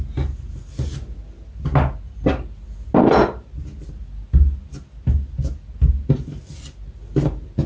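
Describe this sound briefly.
Wooden rolling pin working dough on a plastic board: scattered soft knocks and rubbing as the pin rolls, is lifted and is put down.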